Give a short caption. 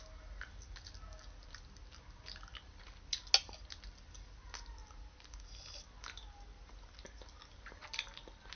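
Close-miked mouth sounds of eating and drinking: chewing, lip smacks and wet clicks scattered throughout.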